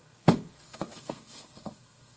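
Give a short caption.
Plastic bumper cover being handled and pushed into place on a car's front end.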